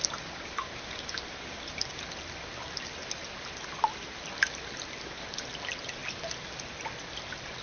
Saint-Martin-de-Nigelles, France - Drouette river
It's the end of a long sad rain. Into an old wash-house and near a farm, the Drouette river flows very quietly.
9 August 2017, ~17:00